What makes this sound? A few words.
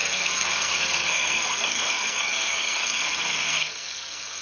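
power tool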